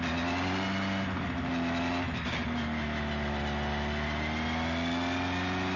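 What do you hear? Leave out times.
Skoda Fabia rally car's engine held at raised revs to warm it up, its pitch wandering slowly down and up with a few brief dips in the throttle.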